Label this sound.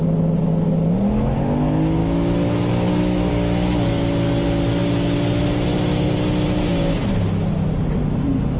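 truck engine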